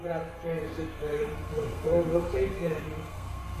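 A man talking, with a steady low electrical hum underneath.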